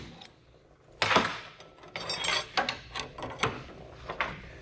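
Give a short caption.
Pneumatic air chisel with a pointed bit hammering rapidly and steadily on a cut-off bolt stub seized in a leaf spring's rubber bushing sleeve.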